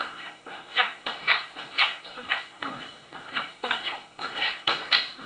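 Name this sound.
dough mixing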